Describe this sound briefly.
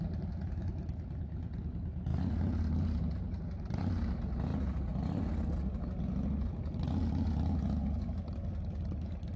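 Engines of a Ford Model T speedster and a cruiser motorcycle running at low speed on a gravel drive, swelling louder several times as they are revved and pull away.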